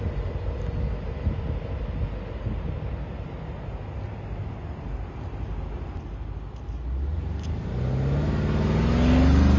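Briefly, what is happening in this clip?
Armoured Brabus Invicto G-wagon driving.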